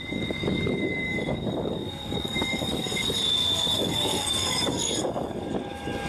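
FGV 3800-series tram running on curved track, its wheels squealing on the curve with a steady high-pitched whistle. The squeal grows louder as the tram nears and stops about five seconds in, leaving the rumble of the tram passing close by.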